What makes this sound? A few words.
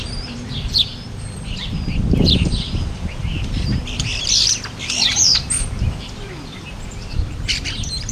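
songbirds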